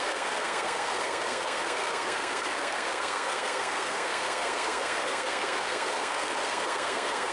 中路坑溪, 埔里鎮桃米里, Taiwan - small Stream
small Stream
Zoom H2n MS+XY